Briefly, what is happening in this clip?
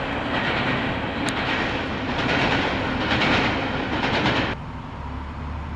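A train rolling by on the rails, its wheels clacking over the track with repeated clicks.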